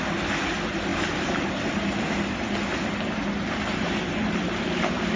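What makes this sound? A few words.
motorboat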